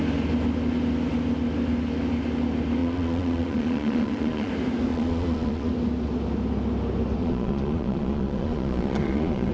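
A steady beep tone for about half a second, then the steady running noise of a pickup truck driving along a paved road: low engine drone with wind and road noise, as heard from the open truck bed. It cuts off just before the end, where the beep tone returns.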